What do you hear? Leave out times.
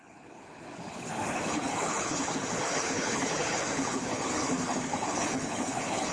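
Gusts of wind rumbling on the microphone.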